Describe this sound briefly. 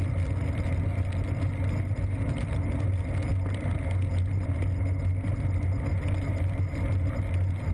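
Steady, loud, muffled rumble of a bicycle rolling on wet pavement, picked up by a camera mounted on the seat post: tyre and road vibration carried through the frame.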